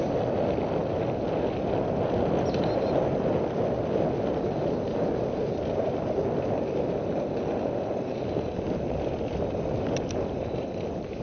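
Steady rumbling noise of riding along a dirt trail, with a few faint clicks, dropping off sharply near the end.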